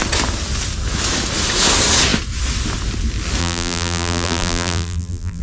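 Wind rushing against the fabric walls of an ice-fishing tent, a hiss that swells and eases, strongest about one and a half seconds in and falling away about five seconds in.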